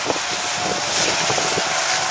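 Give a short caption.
25 HP two-stroke Mercury outboard running at speed on an inflatable tunnel-hull speedboat, its engine note wavering up and down over a steady hiss.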